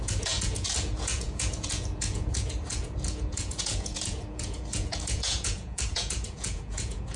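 A small dog's claws tapping and clicking against a mirror and the floor as it paws at its reflection: rapid, irregular clicks, several a second, with a couple of sharper knocks.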